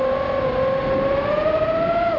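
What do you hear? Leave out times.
ImmersionRC Vortex 250 Pro FPV racing quadcopter's brushless motors and propellers whining steadily as it flies.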